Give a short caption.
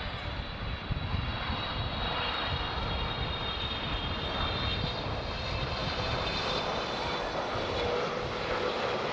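Boeing 777-300ER's GE90 turbofans on final approach, passing close by.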